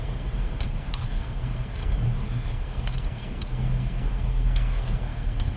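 Knitting needles clicking together as stitches are knitted: a few faint, sharp, irregular clicks over a low steady hum.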